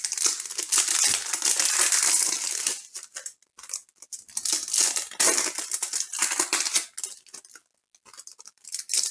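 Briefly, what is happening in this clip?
Foil wrappers of 2020 Panini Prizm football card packs being torn open and crinkled by hand, in three bouts of tearing and rustling with short pauses between.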